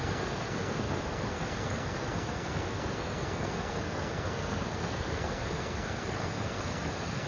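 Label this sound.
river rapids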